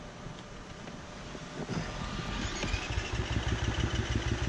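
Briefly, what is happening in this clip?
Dirt bike engines running at low revs.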